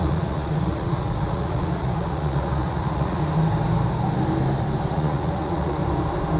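Busy road traffic: motorcycles, minibuses and cars passing close by, a steady mix of engine hum and tyre noise.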